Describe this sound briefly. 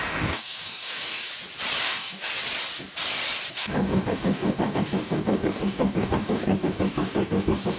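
Steam locomotive hauling a train, heard from an open coach window.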